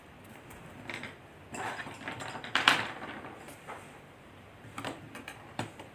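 Boiled, peeled potatoes being set into a glass bowl: irregular soft knocks and taps against the glass, busiest and loudest about two and a half seconds in, with a few more taps near the end.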